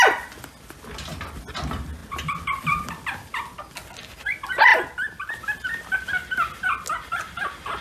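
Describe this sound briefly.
Young Maltese puppies whining and squeaking in long runs of quick, high-pitched cries that come in several stretches.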